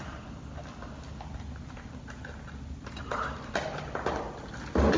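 Cardboard box and packaging being handled: a few light knocks and rustles, then one loud thump near the end.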